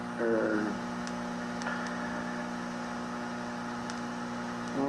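Steady electrical hum in an old recording, with a short voiced hesitation sound from the lecturer about half a second in and a few faint ticks.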